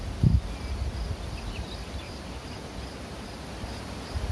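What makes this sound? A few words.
wind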